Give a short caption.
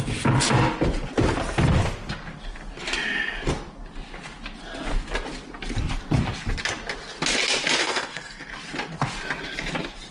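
Handling noise: scattered knocks and thumps with some rustling.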